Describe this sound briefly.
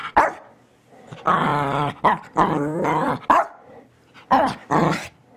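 Small Shih tzu–Bichon Frise mix dog 'talking'.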